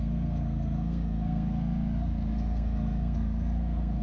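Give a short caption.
Side-by-side UTV engine running steadily at around 3,000–3,700 rpm while the machine crawls at walking pace over a rocky trail.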